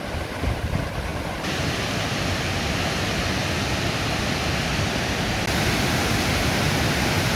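Steady rush of water from the Mae Ya waterfall, a large cascade, growing louder and brighter about one and a half seconds in.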